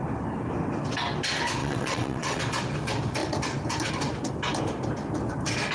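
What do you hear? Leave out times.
Scattered clicks and light knocks of hands and tools working at the terminal blocks of an elevator control cabinet, over a steady low hum.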